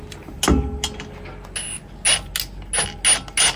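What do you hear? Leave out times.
Lug nuts being threaded by hand onto wheel studs: scattered small metallic clicks and clinks, with a few sharper knocks.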